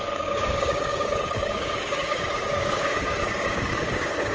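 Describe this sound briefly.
Electric wood lathe running with a steady hum while a hand-held turning chisel scrapes and cuts a spinning wooden bowl. The cutting noise comes in stretches with several short breaks where the tool eases off.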